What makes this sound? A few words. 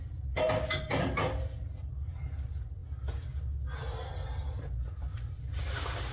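display fixtures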